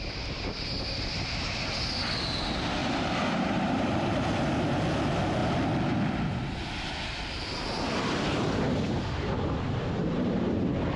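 MiG-29K's twin turbofan jet engines running loud as the fighter lands on an aircraft carrier deck. A high whine drops in pitch about one and a half seconds in, and the engine noise swells again about seven and a half seconds in.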